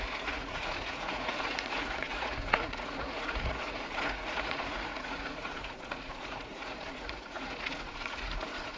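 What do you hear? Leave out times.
Mountain bike rolling along a dirt road: a steady crackling hiss of tyres on gravel, with scattered small clicks and rattles.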